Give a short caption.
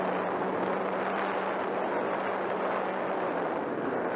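Onboard sound of an electric RC model airplane in flight: a steady rush of air over the wing camera.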